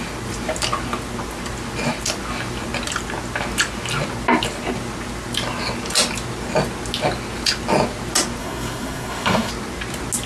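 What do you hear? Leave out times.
Close-miked mukbang eating sounds: a man chewing and smacking his lips over ribeye steak, with many short, sharp wet clicks at an irregular pace.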